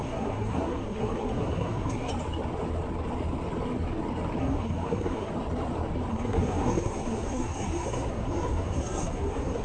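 A steady low mechanical rumble runs throughout. From about six and a half seconds in, a cordless drill runs in short spurts with a thin high whine, driving screws for a toilet spray-handle bracket.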